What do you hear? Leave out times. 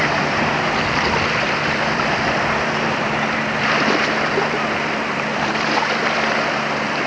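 Steady wind and water noise on a camcorder microphone, heard as an even hiss, under a low steady drone from a distant motorboat.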